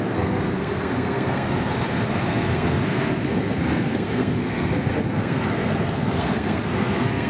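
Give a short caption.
Two coupled 15D/A diesel shunting locomotives running light past at close range, their diesel engines running loudly in a steady drone.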